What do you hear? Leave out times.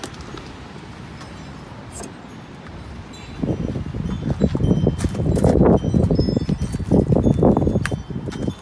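Lug nuts on a golf cart's front wheel being undone with a socket wrench.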